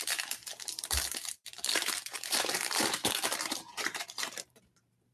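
Plastic wrapper of a Panini Select UFC trading card pack being torn open and crumpled by hand: a dense run of crinkling and crackling that stops about a second before the end.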